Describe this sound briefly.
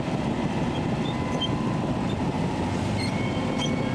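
A Caterpillar D10N crawler dozer push-loading a CAT 631E wheel tractor-scraper: both heavy diesel engines run hard under load.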